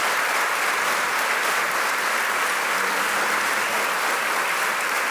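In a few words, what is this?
applause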